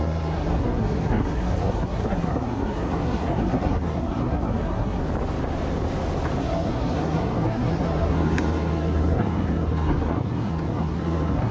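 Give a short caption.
Fishing boat under way at speed, its engine running with a steady low hum under the rush of water along the hull and wind on the microphone.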